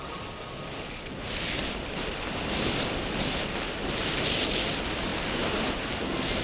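Wind rushing over the microphone and skis hissing on packed snow during a downhill run, the noise rising and falling in waves.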